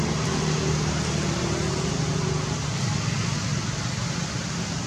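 Steady low rumble of road traffic with an engine hum, and a faint held engine tone in the first half.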